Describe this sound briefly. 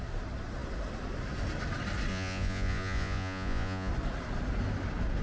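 Street traffic: a car passes close by.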